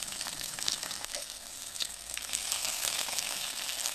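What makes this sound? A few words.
frying food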